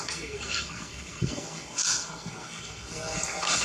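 Baby macaque suckling at its mother's nipple: a few soft wet smacks and clicks, with a brief faint squeak near the end.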